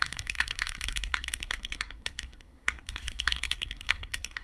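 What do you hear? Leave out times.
Fast, continuous typing on a custom 60% mechanical keyboard with lubed and filmed Gateron Ink Black V2 linear switches, a full POM plate and GMK white-on-black keycaps. It is a dense run of key clacks with a few brief pauses.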